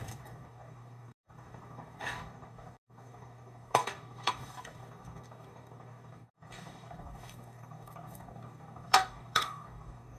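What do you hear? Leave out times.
Sharp metal clinks of tongs and a tuna can against a stainless steel mixing bowl while salad is tossed and tuna tipped in, a few at a time over a steady low hum.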